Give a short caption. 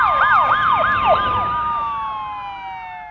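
Emergency-vehicle sirens.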